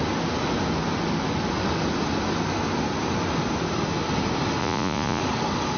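Steady rush of air streaming past a glider's cockpit canopy in flight.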